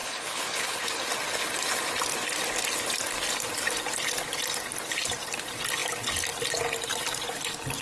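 Vegetable broth pouring in a steady stream from a carton into a Dutch oven full of sautéed vegetables, with many small crackles from about a second in.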